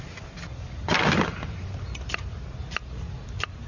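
Cleaver slicing cucumber on a wooden chopping board: a sharp knock on the board about every two-thirds of a second, starting about two seconds in. About a second in comes a short, louder scrape or rustle.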